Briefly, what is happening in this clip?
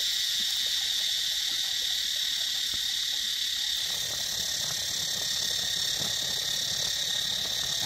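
Steady high-pitched drone of a forest insect chorus.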